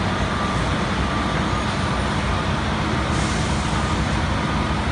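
Steady low rumble of idling vehicle engines and city traffic, with a faint high tone coming and going over the first few seconds.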